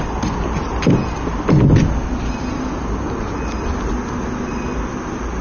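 Three dull knocks, the heaviest about two seconds in, then a steady low background hum.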